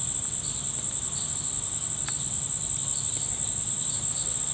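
Crickets trilling in one continuous, steady, high-pitched drone.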